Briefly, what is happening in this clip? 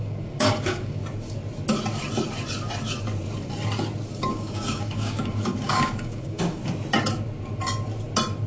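Steel ladle stirring dal in a pressure cooker.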